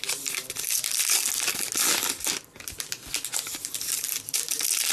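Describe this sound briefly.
Foil trading-card pack wrappers crinkling and tearing as packs are ripped open and handled, in irregular bursts of rustling.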